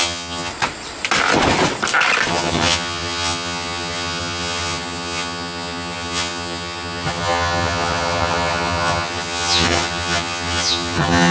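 Scattered knocks and handling clatter, then a small engine starts running loudly just before the end.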